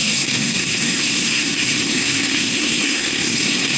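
Angle grinder running steadily, its abrasive disc grinding along the steel edge of a kitchen knife blade, a loud continuous hiss of metal being ground.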